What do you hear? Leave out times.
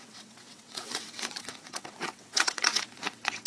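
Clear plastic doll packaging being handled and worked open, crinkling and crackling in irregular bursts.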